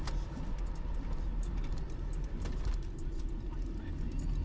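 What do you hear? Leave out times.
Car driving, heard from inside the cabin: a steady low rumble of engine and road noise as it slows, with scattered light clicks and rattles.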